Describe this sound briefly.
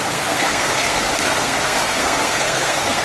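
Shallow rocky stream flowing over cobbles and small drops between stones, a steady, even rush of water.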